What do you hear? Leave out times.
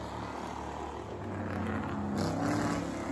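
Several V8 Crown Victoria-style stock cars running laps of a short oval track.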